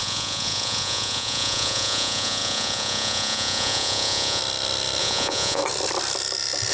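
Twin-cylinder model Stirling engine running on two alcohol-burner flames, a steady mechanical whirr and rattle of its spinning flywheel and linkages that grows slowly louder. A couple of sharp clicks come about five and a half seconds in.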